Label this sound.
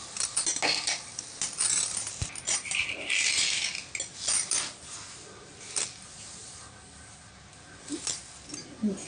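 steel plate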